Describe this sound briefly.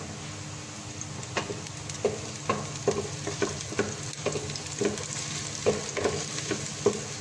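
Chopped onion and garlic sizzling in hot oil in a stainless steel pot, a steady hiss.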